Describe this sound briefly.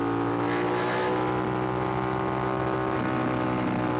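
Ducati 1199 Panigale S's 90-degree L-twin engine running under way at highway speed.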